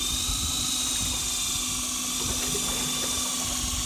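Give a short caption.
Daiwa electric fishing reel's motor whining steadily as it winds in line against a hooked fish, its pitch wavering a little with the load. A steady low hum runs underneath.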